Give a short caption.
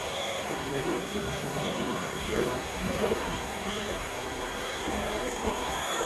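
Dyson cordless stick vacuum running: a steady motor whine over a rush of air, its level rising and falling slightly.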